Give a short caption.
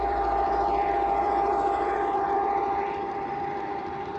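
Garden-scale model diesel locomotive's electric motor and gearing whining steadily as it runs past with its freight cars rolling along the track.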